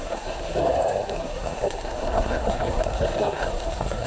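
Water trickling and splashing as a steady noise.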